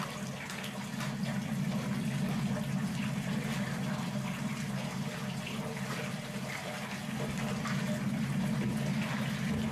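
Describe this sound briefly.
A steady rushing noise like running water over a steady low drone, with scattered small clicks and knocks.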